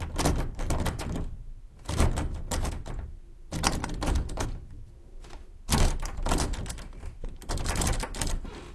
Door Handle jiggle
door handle violently jiggled as if locked
locked, stuck, close, shut, door, metal, jiggle, doors, handle